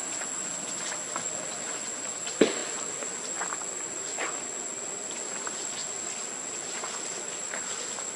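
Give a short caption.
Steady high-pitched insect drone with faint rustling of macaques' footsteps on dry leaf litter, broken by three sharp clicks.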